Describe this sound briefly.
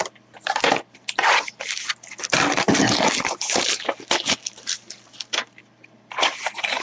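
Trading-card packaging being handled and opened by hand: cardboard mini-box and plastic wrapper crinkling and tearing in irregular bursts.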